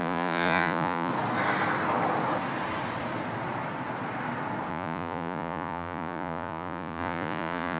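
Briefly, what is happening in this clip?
Outdoor city ambience: a steady rumble of distant vehicles.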